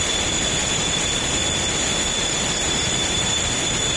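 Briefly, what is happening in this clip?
Stream water flowing with a steady rushing sound, and insects keeping up a continuous high drone in two steady pitches.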